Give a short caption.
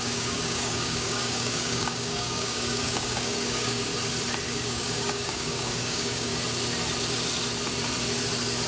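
A power grinding wheel running steadily and grinding the fiberglass on a longbow's take-down tenon, with a steady motor hum under the grinding hiss. The hiss briefly grows brighter several times.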